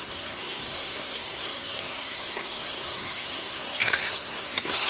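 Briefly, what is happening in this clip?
Brinjal and potato pieces sizzling in oil in a nonstick kadai.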